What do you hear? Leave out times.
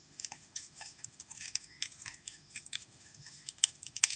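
Small crab's shell crackling and clicking as the top shell is pried off by hand: a scatter of sharp, irregular clicks.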